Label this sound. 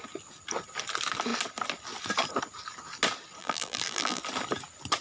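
harvesting chisel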